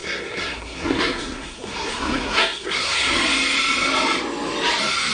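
Pigs, including a pen of piglets, squealing and grunting: many overlapping calls with no pause.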